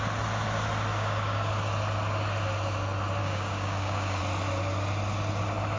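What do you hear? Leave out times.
Heavy earthmoving machine's diesel engine running steadily at a constant low pitch.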